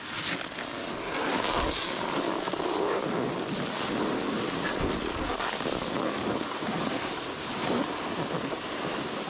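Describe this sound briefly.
Snowboard sliding and scraping over packed snow during a run, a steady rough rushing that swells and eases with the turns, mixed with wind on the microphone.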